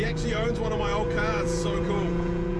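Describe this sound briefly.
Car engine heard from inside the cabin while lapping a circuit.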